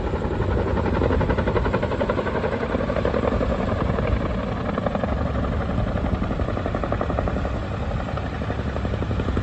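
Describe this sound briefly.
Chinook tandem-rotor helicopter hovering, its two rotors beating steadily in a loud, unbroken drone.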